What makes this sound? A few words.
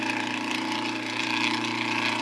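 boat engine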